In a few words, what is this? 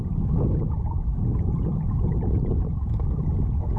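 underwater water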